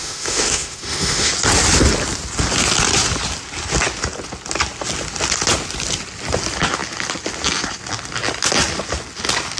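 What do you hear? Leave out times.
Plastic trash-bag wrapping being crinkled and torn open by hand, in a string of irregular rustling and crackling bursts.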